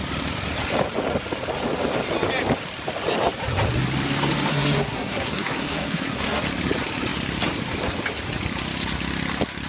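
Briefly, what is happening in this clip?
Dune buggy engine running under way, its pitch climbing several times as it revs up, over rough jolting knocks from the ride.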